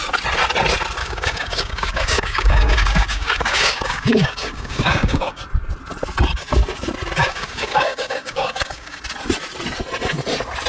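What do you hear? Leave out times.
A man breathing hard and panting while pulling on a cold, wet neoprene wetsuit, with the suit and gear rubbing and rustling.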